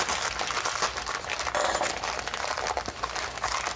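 Paper wrapping on a shipping package crinkling and rustling as it is pulled open by hand, a dense run of crackles.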